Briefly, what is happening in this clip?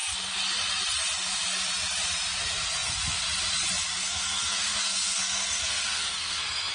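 Handheld angle grinder sharpening the edge of a steel knife blade: a loud steady hiss of disc on steel over the motor's hum.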